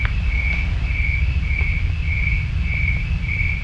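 A cricket chirping steadily, about two high, even chirps a second, over a faint low background rumble.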